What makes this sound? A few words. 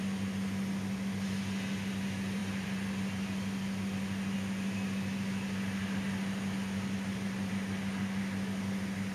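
contactor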